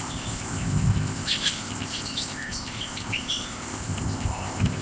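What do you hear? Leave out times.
Outdoor rural ambience: a steady high-pitched hum.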